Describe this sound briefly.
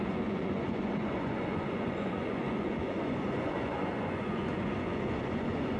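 A long freight train of covered box vans rolling past close by: a steady, loud rumble of steel wheels on rail that holds even throughout.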